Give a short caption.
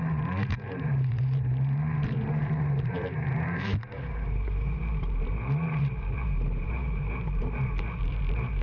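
Kawasaki SX-R 800 stand-up jet ski's two-stroke engine revving up and down as it runs over the water, with wind and spray buffeting the microphone.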